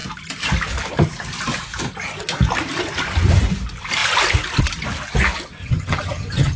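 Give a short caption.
Water splashing and sloshing, with knocks and rubbing, as a speared lake sturgeon is hauled up through the ice hole on its rope.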